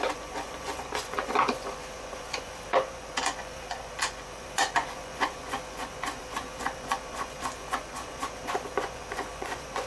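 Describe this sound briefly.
Irregular light clicks and taps of metal parts being handled as a grinder's angle-setting fixture is adjusted and its screws are worked, with a few sharper knocks among them.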